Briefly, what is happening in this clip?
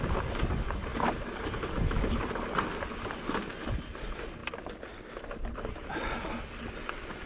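Pivot Firebird mountain bike ridden over rocky, gravelly singletrack: tyres crunching on loose stones and the bike rattling, with frequent knocks over rocks, and wind rumbling on the GoPro's microphone.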